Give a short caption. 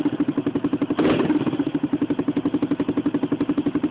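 Yamaha Crypton X's single-cylinder four-stroke engine running through an aftermarket Dragon exhaust, heard close to the tailpipe through a phone microphone.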